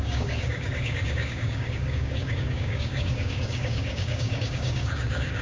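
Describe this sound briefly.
Manual toothbrush scrubbing teeth with quick back-and-forth strokes, a steady wet scratching, over a steady low hum.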